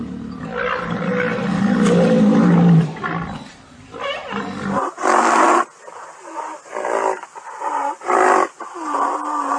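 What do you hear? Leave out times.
Rhinoceros calls: a string of short calls, some dipping and rising in pitch.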